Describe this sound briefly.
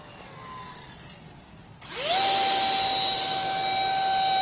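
Brushless electric ducted-fan motor of a radio-controlled F9F Panther model jet in flight.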